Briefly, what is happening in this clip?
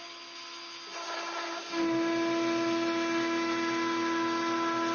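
Mostly printed CNC (MPCNC) router milling plywood: its spindle and stepper motors give a steady pitched whine.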